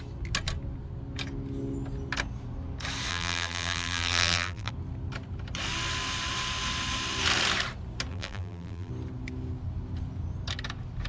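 Cordless driver spinning in three short runs as it drives the carburetor's bolts home, its clutch set low so it doesn't over-torque them. A few light clicks follow.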